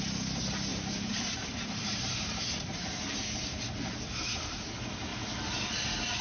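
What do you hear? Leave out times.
Water spraying onto a car: a steady hiss that keeps swelling and fading as the jet moves over the bodywork.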